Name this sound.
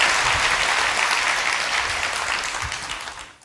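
applause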